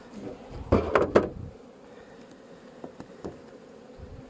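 Honeybees buzzing around an opened hive, with a brief louder burst of noise a little over half a second in.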